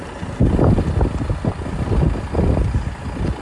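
Snow being brushed off a car: a series of irregular sweeping strokes, several a second, starting about half a second in.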